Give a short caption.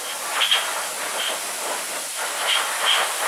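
Compressed-air paint spray gun with a gravity-feed cup spraying paint in short trigger pulls.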